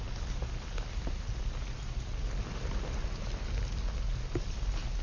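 Freezing rain falling steadily, a continuous patter with scattered sharp ticks of drops, one a little louder about four and a half seconds in, over a constant low rumble.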